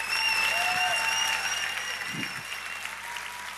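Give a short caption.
A large audience applauding after a talk, a standing ovation.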